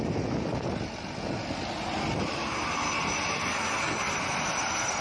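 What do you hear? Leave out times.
Truck engines and road traffic noise, with wind buffeting the microphone.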